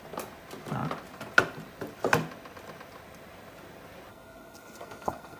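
Light clicks and knocks of plastic parts and wiring being handled as a battery pack is pushed into a plastic lamp housing. Four short knocks come in the first two and a half seconds, then a quiet stretch, then two more near the end.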